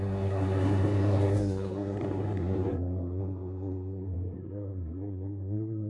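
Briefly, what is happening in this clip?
Motorcycle engines on a dirt track.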